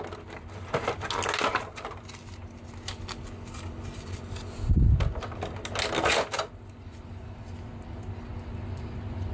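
Clear plastic blister tray crackling and clicking as a small plastic action figure is worked out of it and handled, with a dull thump about four and a half seconds in.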